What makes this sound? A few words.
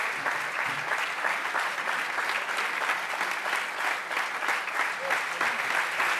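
applause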